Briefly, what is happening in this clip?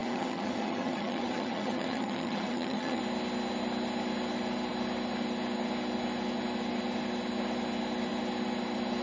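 Miele Novotronic W921 washing machine in its spin cycle, the drum spinning at a steady speed. It makes a constant hum at one unchanging pitch over a rushing noise.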